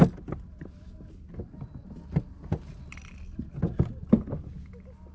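Irregular knocks, clunks and light rattles on a plastic fishing kayak as gear and a just-caught crappie are handled, the loudest knock coming just after the start.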